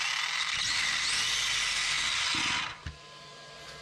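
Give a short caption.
ECX Torment RC truck's brushless motor and drivetrain spinning up on the bench.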